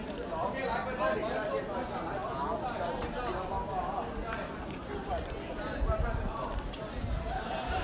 Soundscapes > Urban
Street Ambience near Wat Phra Kaew, Bangkok, Thailand (Feb 23, 2019)
Field recording near Wat Phra Kaew, Bangkok, Thailand, on February 23, 2019. Captures temple surroundings, street sounds, tourists, and local atmosphere.
street, ambient, Bangkok, tourists, Kaew, Wat, Thailand, urban, soundscape, Phra, temple